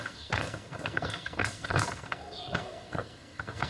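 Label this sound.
knocks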